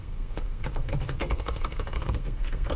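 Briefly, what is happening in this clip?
Typing on a computer keyboard: a quick, irregular run of key clicks as a line of code is entered.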